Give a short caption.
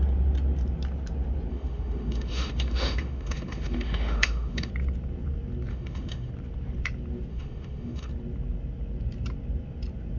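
Small plastic parts of a DJI Mini 2 drone and small tools being handled.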